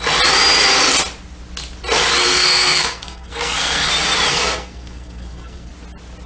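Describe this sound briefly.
Cordless drill/driver running into a plywood panel in seven separate runs.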